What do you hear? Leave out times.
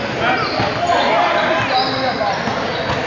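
Basketballs bouncing on a hardwood gym floor, with short knocks scattered throughout, amid many players' overlapping chatter, echoing in a large gym hall.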